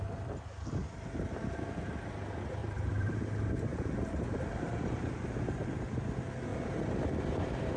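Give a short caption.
Utility vehicle's engine running while it drives across rough grass, with wind buffeting the microphone.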